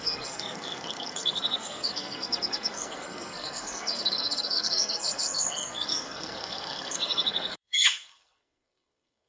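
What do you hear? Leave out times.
Several songbirds singing together, with many quick chirps and a trill, over a steady hiss.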